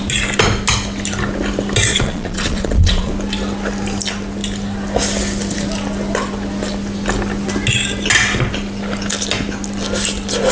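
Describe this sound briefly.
Metal forks clinking and scraping on plates, with the wet chewing and slurping of people eating noodles and fried food.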